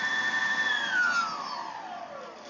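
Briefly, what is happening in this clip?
Electric skateboard's brushless motor whining as it drives an MBS 8-inch wheel through a belt, run up from the remote to check the belt's tracking.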